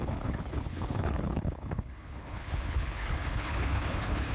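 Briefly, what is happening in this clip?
Motorcycle engine running at road speed with wind buffeting the microphone.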